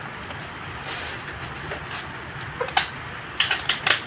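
Office-chair armrest knocking and clicking against the seat frame as it is fitted by hand: two sharp clicks about three seconds in, then a quick run of four near the end, over a steady background hiss.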